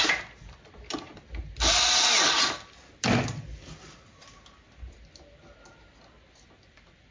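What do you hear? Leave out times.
Cordless drill-driver turning screws at a generator's alternator, running in three short bursts with a steady whine.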